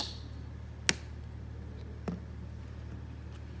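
Sharp clicks of plastic bottles and caps being handled: two loud clicks about a second apart, then two fainter ones, over a steady low hum.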